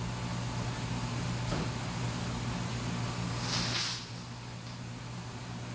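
Steady low machine hum, like a shop fan or air-conditioning unit running, with a brief hiss about three and a half seconds in.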